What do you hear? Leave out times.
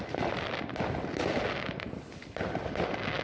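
Many fireworks going off at once.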